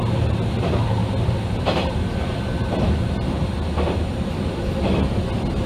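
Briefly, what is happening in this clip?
Ibara Railway diesel railcar running, heard from inside the front car.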